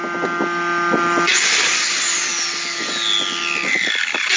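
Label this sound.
miter saw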